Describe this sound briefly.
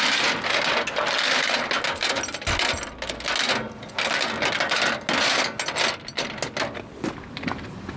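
Steel chain being piled by hand into a steel storage box.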